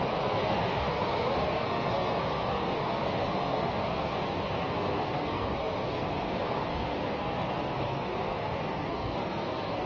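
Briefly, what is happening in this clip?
Soft natural ambience with faint chirping.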